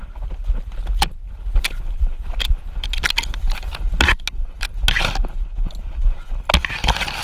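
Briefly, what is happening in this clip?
Camera strapped to a dog, rubbing and knocking on its mount as the dog moves through leaf litter and brush: irregular scraping, crackling and sharp knocks over a steady low rumble.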